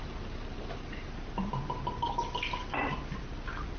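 Whiskey poured from a glass bottle into a glass tumbler: a short run of glugs starting about one and a half seconds in, stopping with a light knock about three seconds in.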